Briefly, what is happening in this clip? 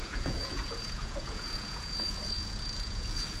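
Steady low rumble and hiss from a small aluminium boat drifting on the river.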